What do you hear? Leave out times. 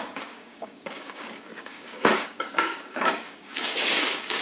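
Kitchen knife knocking on a wooden cutting board as dough is cut.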